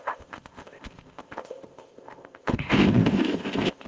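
Riding noise from electric unicycles on a dirt road: irregular clicks and knocks of the ride over the rough surface under a low rush of wind on the microphone, which swells to a loud rushing burst for about a second near the end.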